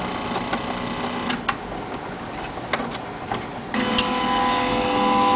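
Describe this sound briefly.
Small stepper motor turning a magnetic loop antenna's air variable capacitor, running with a steady mechanical whine in three stretches.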